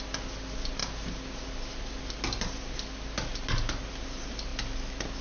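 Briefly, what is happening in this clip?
Irregular light clicks and taps of a stylus on a writing surface during handwriting, over a steady low electrical hum.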